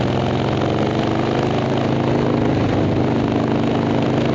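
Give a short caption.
Motorcycle engine running under way, heard from the rider's seat with wind noise on the microphone. Its pitch holds steady.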